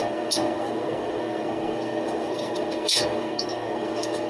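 Scissors snipping small triangles into a strip of construction paper: a few light snips, with a sharper one about three seconds in.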